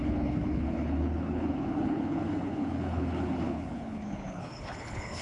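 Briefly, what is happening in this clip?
Automated side-loader garbage truck at work. The diesel engine revs up and down as the hydraulic arm lifts and dumps carts, with rising hydraulic whines and several sharp bangs of carts slamming against the hopper.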